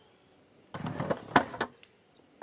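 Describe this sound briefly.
Finger scooter's tiny wheels rolling back and forth on a toy halfpipe ramp, with sharp clacks as the deck and wheels hit the ramp.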